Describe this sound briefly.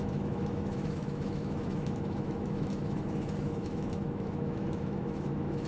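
Nishitetsu city bus running at speed: engine and drivetrain with a steady whine over road noise.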